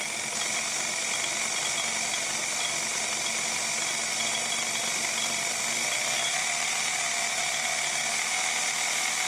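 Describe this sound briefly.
Brushless RC motor driving a 3D-printed PETG gear train and driveshaft with no wheel fitted, running with no load. It gives a loud mechanical whir. Its whine rises slowly in pitch as the speed is gently ramped up.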